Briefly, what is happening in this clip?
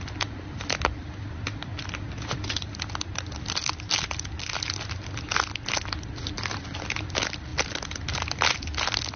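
Thin clear plastic bags crinkling and crackling as small squishy toys sealed inside them are picked up and handled, in irregular bursts of sharp crackles.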